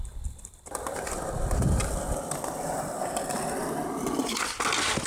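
Skateboard wheels rolling on smooth concrete with scattered clicks, then a loud clatter of the board on the concrete about five seconds in.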